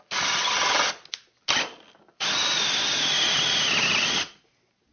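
Makita brushless cordless drill driver turning a spade bit in a pine block. It runs in two short bursts, then in a steady two-second run whose motor whine dips in pitch near the end.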